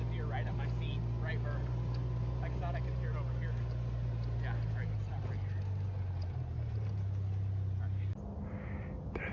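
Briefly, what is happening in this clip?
Side-by-side utility vehicle's engine running at a steady speed, heard from inside the cab.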